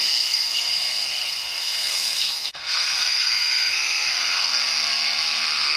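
Electric power saw cutting through a 2x4 to shape a table leg, running steadily, stopping briefly about two and a half seconds in, then starting up again.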